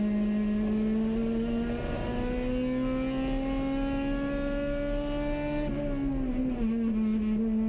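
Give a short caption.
Honda B18 four-cylinder engine of an EG Civic race car, heard from inside the cockpit.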